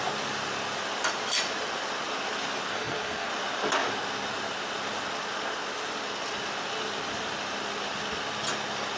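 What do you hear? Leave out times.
Narrowboat's diesel engine running steadily at low revs with a low hum, and a few short knocks and clicks scattered through.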